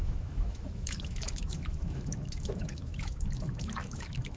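Skate wings being rinsed by hand in a bucket of seawater: water sloshing, splashing and dripping in many short strokes starting about a second in, over a steady low rumble.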